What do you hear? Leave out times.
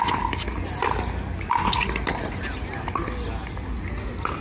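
Pickleball rally.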